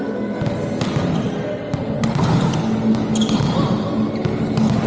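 A basketball bouncing repeatedly on the court, giving irregular sharp knocks, over the steady murmur of a crowd's voices.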